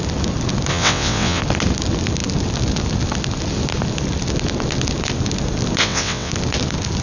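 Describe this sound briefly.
Wood fire crackling in a fireplace.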